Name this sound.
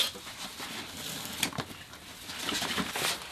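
rustling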